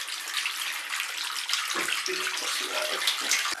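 Water running from the tap into a bathtub as it fills, a steady hiss throughout with a brief dip near the end.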